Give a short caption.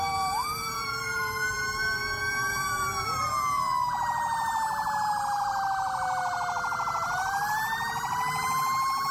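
Several fire truck sirens wailing at once, their pitches rising and falling out of step with each other.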